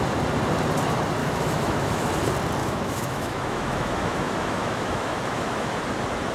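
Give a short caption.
Mountain river rushing over rocks and rapids in a steady, loud roar of water.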